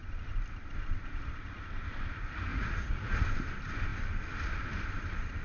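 Head alpine skis sliding over rough, tracked snow, a steady scraping hiss that grows louder about halfway through, with wind buffeting the microphone underneath. A sudden knock right at the start.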